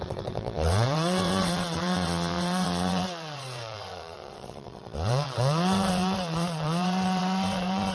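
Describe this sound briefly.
Two-stroke chainsaw revved to full throttle and cutting into larch wood, its pitch sagging and recovering under load.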